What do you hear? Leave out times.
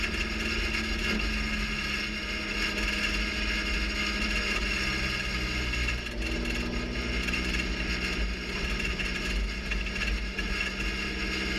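Raspy GM Quad 4 inline-four race engine heard from inside the cockpit, revving hard and easing off as the car laps a dirt oval.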